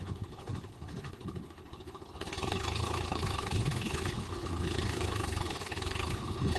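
Diesel tractor engine running, getting louder and harder about two seconds in and staying up.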